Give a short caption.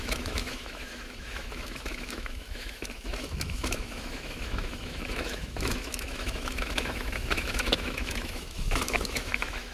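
Mountain bike riding over dirt singletrack and rock, with wind buffeting the microphone, tyre rumble, and the bike's chain and frame rattling and clicking.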